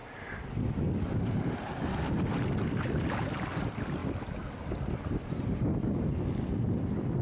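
Wind buffeting the microphone, a gusty low rumble, over the wash of shallow sea water lapping among shoreline boulders.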